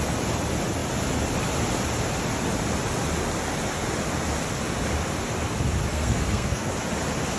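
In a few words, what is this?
rushing water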